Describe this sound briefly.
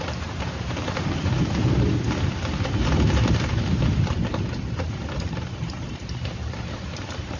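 Light monsoon rain falling as it nearly stops, with a low rumble that swells and fades several times.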